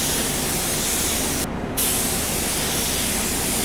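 3M Performance compressed-air paint spray gun hissing steadily as it lays blue base coat on a metal spray-out card. The hiss breaks off briefly a little over one and a half seconds in, then starts again.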